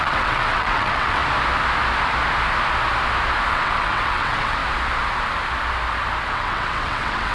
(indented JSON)
{
  "title": "Brück, Köln, Deutschland - Refrath, footway tunnel under highway A4",
  "date": "2013-07-18 15:00:00",
  "description": "Inside another narrow footway tunnel underneath the highway A4. The sound of the constantly passing by traffic that is resonating inside the concrete tube.\nsoundmap nrw - social ambiences and topographic field recordings",
  "latitude": "50.95",
  "longitude": "7.11",
  "altitude": "82",
  "timezone": "Europe/Berlin"
}